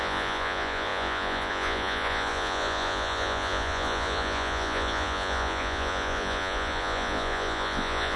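Shallow river current rushing and rippling close around a wading angler, a steady, even hiss of running water.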